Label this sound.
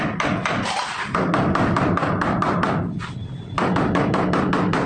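hammer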